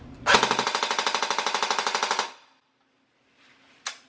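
Battery-powered electric airsoft AK-74U replica firing one full-auto burst of about two seconds, roughly eleven to twelve shots a second, loud. Two short clicks follow near the end.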